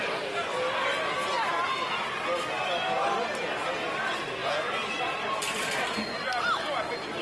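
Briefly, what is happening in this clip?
Spectators at a track meet chattering: a steady babble of many overlapping voices, with no single voice clear enough to make out words.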